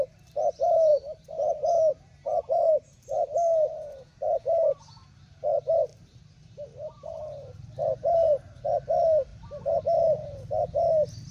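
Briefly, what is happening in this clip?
Spotted doves cooing.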